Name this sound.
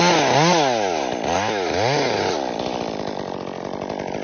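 chainsaw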